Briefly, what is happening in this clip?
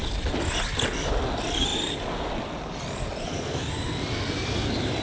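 Brushed 550 electric motor and gears of an RC stadium truck whining up and down in pitch as it is driven on asphalt.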